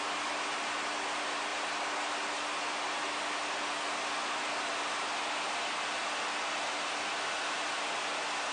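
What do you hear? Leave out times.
Gas boiler room's burners and fans running: a loud, steady rushing noise that starts abruptly.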